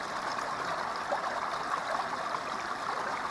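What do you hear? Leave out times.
Small creek running steadily, water spilling over a low rock step into a shallow pool.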